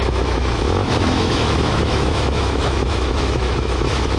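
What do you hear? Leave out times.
Junior dragster's single-cylinder engine running steadily at low revs as the car rolls slowly and slows down, heard from an onboard camera.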